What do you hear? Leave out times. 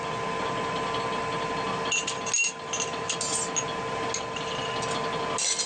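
Scattered metallic clinks of forge tongs and steel against the anvil over a steady hum.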